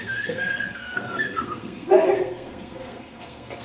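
A man whistling a wavering note that slides and steps downward in pitch for almost two seconds, mimicking a dove speeding past a car. A short loud burst follows about two seconds in.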